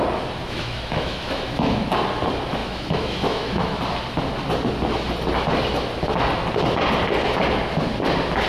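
Irregular thuds and footfalls of several people exercising on rubber gym flooring, their feet and hands striking the mats. The impacts come faster and louder in the second half as people drop to the floor.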